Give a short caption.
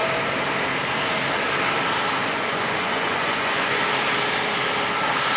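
Boeing 747-400F's four jet engines running, a steady rush of noise with faint whining tones that shift a little in pitch.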